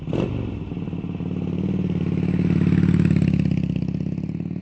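2003 Harley-Davidson CVO Road King's 103 cubic inch air-cooled Twin Cam V-twin running through slip-on mufflers. A quick rev falls away about a third of a second in, then the engine note builds and eases back.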